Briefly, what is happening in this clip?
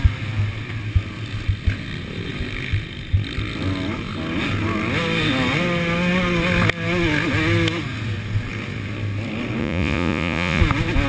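A two-stroke Suzuki RM motocross bike's engine, heard up close from the rider's helmet camera, revving up and down over and over as it accelerates and backs off.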